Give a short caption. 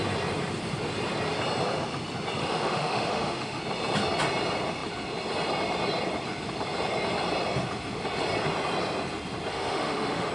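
JR Freight container train passing close by at speed.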